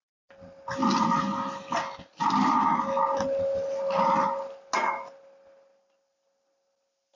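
Stainless-steel tripod legs scraping and grinding against the clamps of the wheeled base in several rough strokes, the steel tube ringing on a steady tone that fades out after the scraping stops.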